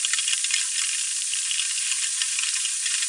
c/ San Cosme y San Damián, Madrid - 2014-02-03 Snow
2014-02-03, Madrid. Snow falling on my roof window.Recorded with a pair of Jez Riley French's contact microphones.
Madrid, Spain, 3 February 2014